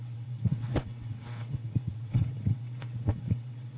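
Steady low electrical hum from the sound system, broken by about five short knocks and thumps of a microphone being handled, the loudest about a second in.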